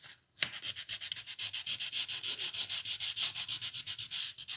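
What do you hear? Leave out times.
Hand sanding the wooden body of an old spirit level with a 120-grit sanding disc: quick back-and-forth rasping strokes. A few light handling sounds come first.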